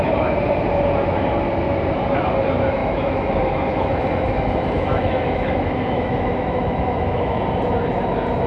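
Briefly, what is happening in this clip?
Running noise heard from inside a carriage of an Alstom Metropolis C830 metro train, with a motor whine that slowly falls in pitch.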